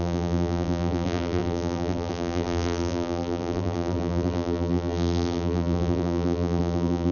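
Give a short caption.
2002 Blue Bird 40-foot transit bus with a Cummins ISC inline-six diesel running, heard from inside the passenger cabin.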